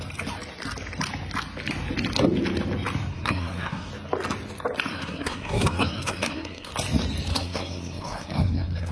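Pit bull licking its lips and chewing: a steady run of wet smacking and clicking mouth sounds.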